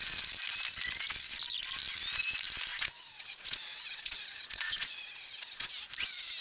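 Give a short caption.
Reciprocating saw cutting through the nails between a pallet's slats and frame: a steady high hiss with rapid clicking and faint squeals from the blade in metal.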